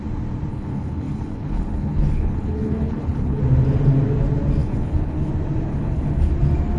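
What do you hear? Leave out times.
Stadler B85600M low-floor tram accelerating.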